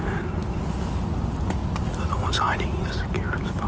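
A person whispering softly over a steady low rumble, with a few light clicks.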